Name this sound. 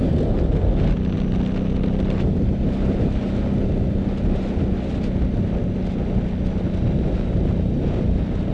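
vehicle engine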